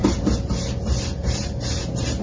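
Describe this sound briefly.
Paintbrush bristles stroking chalk-style paint onto the wooden back panel of a bookshelf: many short, quick, faint brush strokes, blending the colour in.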